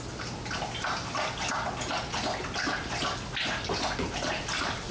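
Someone eating vegetable soup from a bowl with a spoon: an irregular run of short, wet sloshing and sipping sounds, several a second, as the spoon scoops through the chunky soup and it is sipped.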